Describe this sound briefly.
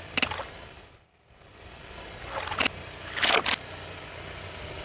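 Water balloons bursting one after another under a slowly rolling car tyre: sharp pops with splashes of water over the low rumble of the car.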